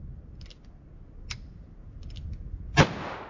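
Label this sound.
revolver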